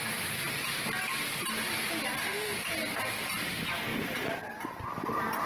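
Vegetables sizzling on a hot teppanyaki griddle while metal spatulas toss and strike them, with sharp clicks and scrapes of steel on the steel plate throughout.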